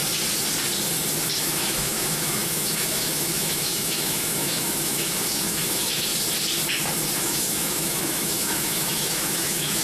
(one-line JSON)
{"title": "Colorado Ave, Boulder, CO - Inside The Bathroom", "date": "2013-02-04 12:15:00", "latitude": "40.01", "longitude": "-105.25", "altitude": "1614", "timezone": "America/Denver"}